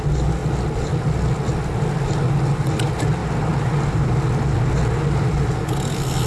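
Steady low rumble of wind and road noise on the microphone of a bicycle-mounted camera while riding a road bike. There are a few light clicks about three seconds in, and a brighter hiss comes in suddenly near the end.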